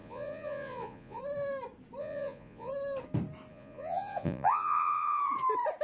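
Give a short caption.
A large husky-type dog howling and whining in protest at being brushed, not from pain.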